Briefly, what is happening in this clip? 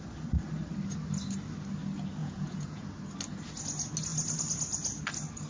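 Small metal parts being handled.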